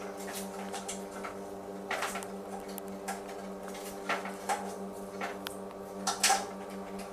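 Scattered clicks, knocks and rustles of a table tennis net set being clamped onto the edges of a mini table, over a steady low hum.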